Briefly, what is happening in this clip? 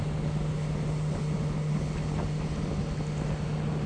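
Suzuki outboard motor of a center-console boat running under way at a steady speed, a constant low hum with no change in pitch.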